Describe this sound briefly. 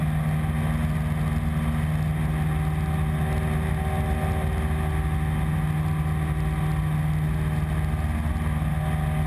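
Piper PA-15 Vagabond's small air-cooled flat-four engine and propeller in cruise, heard from inside the cabin: a loud, steady drone.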